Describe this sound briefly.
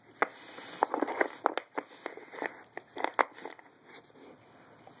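A dog nosing and pawing at a wooden treat puzzle: irregular clusters of clacks and knocks from the wooden pegs and board, with rustling of paper towel stuffed in the slots.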